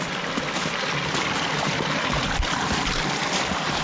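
Small mountain stream running steadily, with scattered light crunches of footsteps in snow and one brief low thump a little past the middle.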